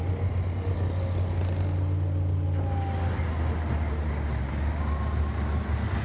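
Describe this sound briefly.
Heavy diesel engine idling steadily, an even low drone with no change in speed.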